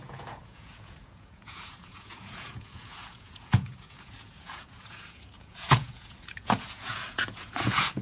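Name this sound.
slime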